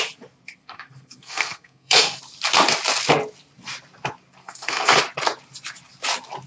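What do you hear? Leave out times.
A cardboard box of hockey card packs being handled and opened by hand: irregular rustles, taps and crinkles of cardboard and pack wrappers.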